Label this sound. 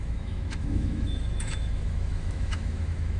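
ticking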